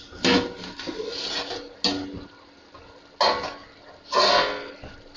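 A steel pot lid clanking against a steel cooking pot, four sharp metallic knocks with the loudest about four seconds in, over a faint steady hum.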